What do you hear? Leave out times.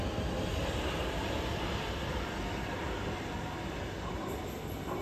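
Siemens MX3000 metro train pulling out of an underground station and running away into the tunnel, a steady rumble of wheels and motors that slowly fades, with a faint high wheel whine early on.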